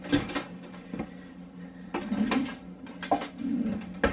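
Kitchen handling sounds: about half a dozen sharp knocks and clatters as utensils and cookware are picked up and set down beside a sheet pan of roasting vegetables, over a steady low hum.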